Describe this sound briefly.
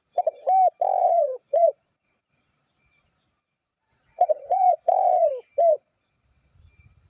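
Spotted dove (tekukur) singing vigorously.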